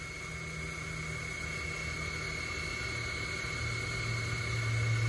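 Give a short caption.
Stepper motors of an Ortur Laser Master 3 diode laser engraver humming and whining as the laser head traces the framing outline.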